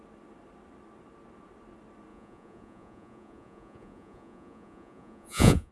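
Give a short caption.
Four short, loud bursts of rushing breath-like air noise.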